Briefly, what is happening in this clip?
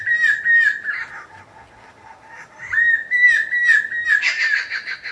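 Stork-billed kingfisher calling.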